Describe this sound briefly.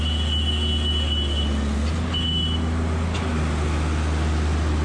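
Busy street traffic: vehicle engines running close by.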